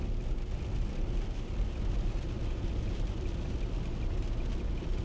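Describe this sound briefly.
Steady road noise inside a Kia Soul's cabin at highway speed on a rain-soaked road: a deep rumble with tyre hiss from the wet pavement.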